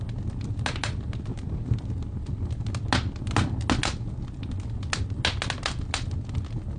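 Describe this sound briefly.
Wood fire crackling in a fireplace: irregular sharp pops and snaps, some much louder than others, over a steady low rumble.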